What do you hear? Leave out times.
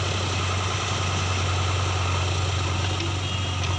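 Diesel engines of a JCB 3DX backhoe loader and a tractor running steadily at close range while the backhoe loads mud into the tractor's trolley, a constant low hum.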